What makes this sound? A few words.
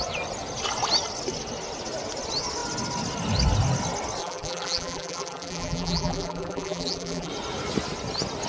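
bird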